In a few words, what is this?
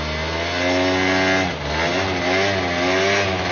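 scooter engine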